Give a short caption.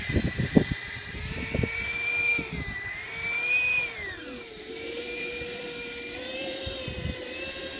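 Electric ducted-fan motor of an E-flite FJ-2 Fury RC jet whining on the ground, its pitch rising and falling with the throttle.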